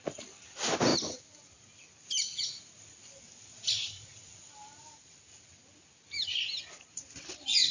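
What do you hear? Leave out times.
Small birds chirping in short scattered bursts.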